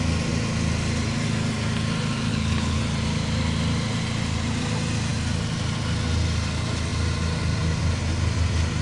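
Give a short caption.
Kubota ride-on mower's engine and cutting deck running steadily as it mows grass.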